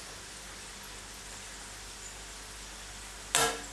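Crostoli pastry deep-frying in hot vegetable oil in an electric frypan: a steady, even sizzle. A short sharp sound breaks in about three and a half seconds in.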